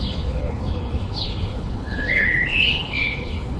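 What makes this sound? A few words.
bird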